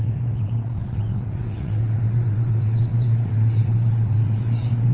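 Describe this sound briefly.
A steady low hum with a few faint small-bird chirps now and then.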